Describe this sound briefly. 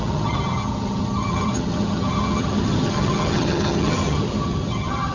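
A heavy truck's engine running hard at low speed, with a reversing beeper sounding and men's voices calling out.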